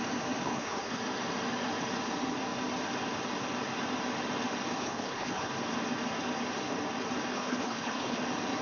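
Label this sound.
lathe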